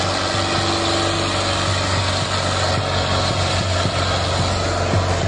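Belarus tractor's diesel engine running steadily under heavy load as it drags a disc plough through soil.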